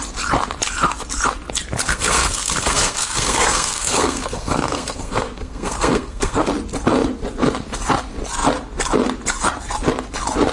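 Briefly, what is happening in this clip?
Biting and chewing a block of refrozen freezer frost.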